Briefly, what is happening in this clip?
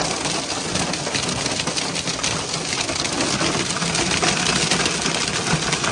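Hail mixed with heavy rain pelting a vehicle: a dense, steady clatter of countless small hits on the roof and glass, with a low steady hum underneath.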